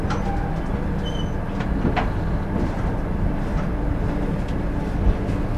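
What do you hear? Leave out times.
Passenger train running: a continuous low rumble of wheels and carriage with scattered clicks and knocks.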